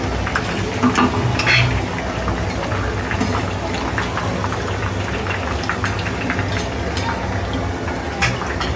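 Chicken pieces deep-frying in hot oil: a steady bubbling crackle with scattered small pops, and a few louder clicks between about one and two seconds in and again near the end.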